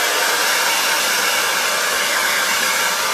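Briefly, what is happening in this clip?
Handheld hair dryer blowing steadily: a continuous airy rush with a thin, steady whine.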